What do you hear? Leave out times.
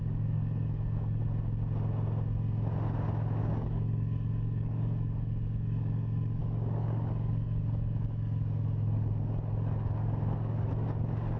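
Motorcycle engine running at a steady cruise, its pitch holding even, under rushing wind and road noise that swells briefly a few times.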